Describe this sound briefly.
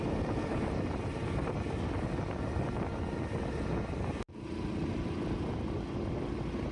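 Wind buffeting the microphone over the engine and road noise of a motorcycle riding through city traffic.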